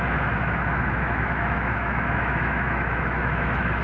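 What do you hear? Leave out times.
Turbofan engines of an Airbus A320-family airliner at taxi thrust.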